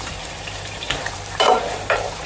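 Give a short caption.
Samosas deep-frying in a pan of hot oil.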